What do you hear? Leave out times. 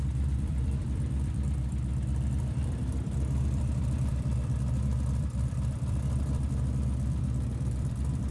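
A vehicle engine running steadily with a deep, even rumble.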